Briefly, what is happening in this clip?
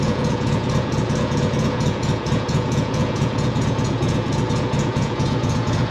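Meguro K2's 500 cc air-cooled parallel-twin engine idling steadily with an even, rhythmic exhaust beat.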